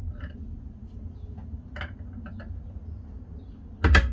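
Metal hand tools being handled on a workbench: a few light clicks and taps, then one sharp, loud clank about four seconds in, over a low steady rumble.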